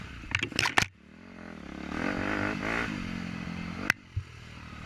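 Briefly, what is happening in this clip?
KTM dirt bike engine revving up and down under the rider's throttle, its pitch rising and falling.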